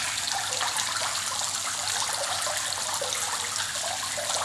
Paris, rue de la villette, fontaine d'intérieur - 36-42 rue de la villette, Paris, fontaine d'intérieur
France, Paris, Fontain, water, hall